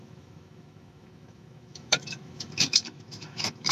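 Drinking from a plastic sports-drink bottle: a quiet first half, then several short, irregular clicks and taps from about two seconds in as the bottle is lowered and handled.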